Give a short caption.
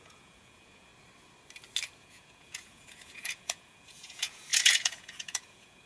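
Small clicks, taps and light rattles of a plastic Plarail 500 Series Shinkansen toy train being unscrewed with a small screwdriver and handled, in scattered clusters with pauses between them.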